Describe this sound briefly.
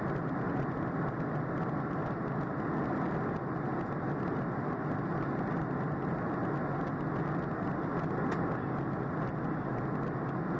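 Steady cabin roar of a jet airliner in flight, the wing-mounted jet engines and rushing airflow heard from inside the cabin as an even, unbroken rumble.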